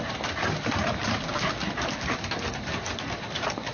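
Dogs' paws and claws clicking and tapping irregularly on wooden deck boards as corgis trot and move about.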